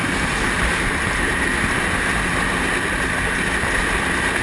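A motorboat under way: a steady rushing noise of wind and water.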